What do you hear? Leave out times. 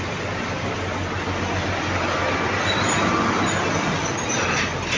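Scania truck's diesel engine running under load as it slowly reverses a multi-axle low-bed trailer.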